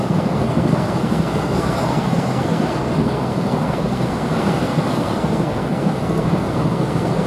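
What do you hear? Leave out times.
Steady wind rumble on the microphone over the wash of water. There are no separate events and it stays even throughout.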